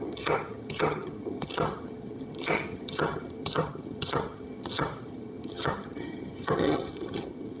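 Chef's knife chopping cucumber on a wooden cutting board, a sharp knock of the blade on the board about every half second. A faint steady hum runs underneath.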